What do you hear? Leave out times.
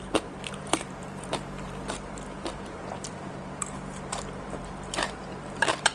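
Close-miked ASMR eating of papaya salad and crab sticks: biting and chewing, with many sharp crunches and wet mouth clicks.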